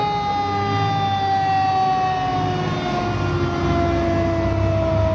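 Fire truck siren sounding while it falls slowly and steadily in pitch, over the low rumble of a heavy engine that grows louder near the end.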